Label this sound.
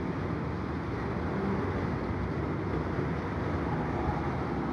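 freight train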